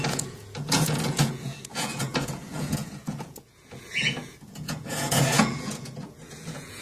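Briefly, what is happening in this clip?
Cockatiel pecking and cracking seeds: rapid, irregular clicking and crackling.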